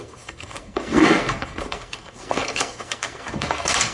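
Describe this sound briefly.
Cardboard box being opened and handled by hand: irregular rustling, scraping and small taps of card and plastic packaging.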